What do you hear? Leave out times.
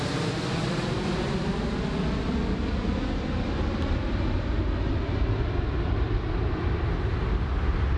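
Large airplane flying past.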